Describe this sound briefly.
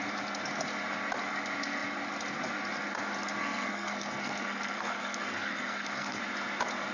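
Sunderland gear planer running, its rack cutter planing the teeth of a steel pinion while cutting oil pours onto the cut. A steady machine hum, with a few sharp clicks.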